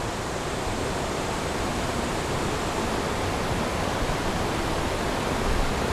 Tel-Hy Nature Preserve, Huntington County, IN, USA - Wabash River, Tel-Hy Nature Preserve, Huntington County, IN 46750, USA
Wabash River, Tel-Hy Nature Preserve, Huntington County, IN. Recorded at an Arts in the Parks Soundscape workshop sponsored by the Indiana Arts Commission and the Indiana Department of Natural Resources.